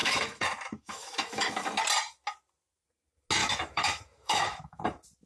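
Pots and pans clattering and scraping as they are moved about by hand, in two spells of knocks and scrapes with a quiet pause of about a second between.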